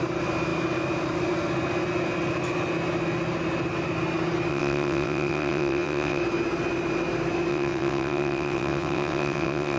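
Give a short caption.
Aerial cable car gondola running along its cable: a steady mechanical drone with a constant high whine above it.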